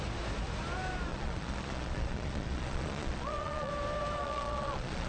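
Loud steady rush of water, with wind buffeting the microphone. About two thirds of the way in, a steady held tone sounds over it for about a second and a half.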